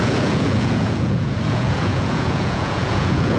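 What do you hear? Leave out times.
KT-1B Woongbi single-engine turboprop trainers flying past in formation, a steady loud drone of engines and propellers.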